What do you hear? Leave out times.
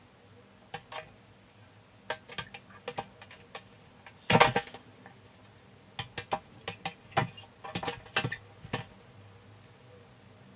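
A sugar glider's claws clicking and scrabbling on a hard plastic floor and walls.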